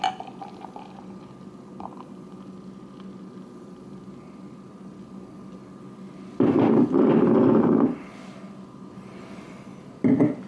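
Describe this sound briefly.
Glass beer bottle being opened with a bottle opener.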